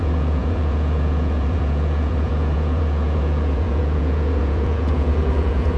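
Steady low mechanical hum inside an air-conditioned railway coach standing at a station. About five seconds in, a fast low throbbing of roughly ten beats a second joins it.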